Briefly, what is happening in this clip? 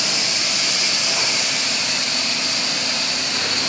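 Small quadcopter's motors and propellers whirring steadily in flight, a high, even, hiss-like whine.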